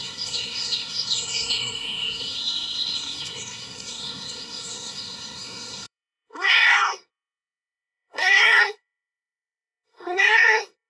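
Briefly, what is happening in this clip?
Scattered sharp clicks and short squeaks.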